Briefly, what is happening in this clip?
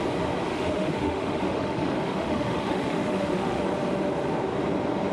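An elektrichka-type electric multiple unit runs along the platform of an underground station, with wheel noise and a steady hum of motors.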